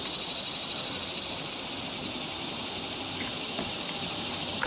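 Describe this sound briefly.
Steady high buzzing of insects.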